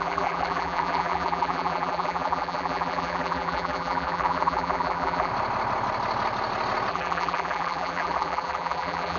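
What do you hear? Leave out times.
Heavy diesel engine of a 2008 International 7600 plow truck running steadily.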